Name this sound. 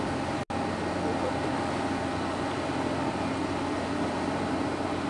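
ship engine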